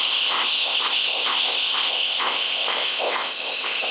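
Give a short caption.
Gauge 1 model BR 94 steam tank locomotive running with its steam sound.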